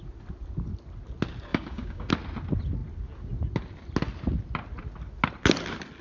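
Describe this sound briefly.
Shotgun shots from trap shooters on the line.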